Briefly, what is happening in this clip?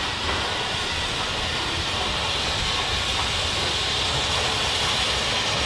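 BR Standard Class 4MT steam locomotive No. 76017 drifting slowly in with its train, wheels rumbling over the rail joints, with a steady hiss of steam.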